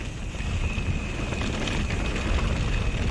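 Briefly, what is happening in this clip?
Mountain bike rolling fast down a dirt trail: wind buffeting the camera microphone, along with tyre noise and rattling from the bike, and a steady high whine running underneath.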